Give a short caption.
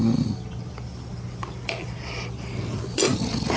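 A sleeping man snoring.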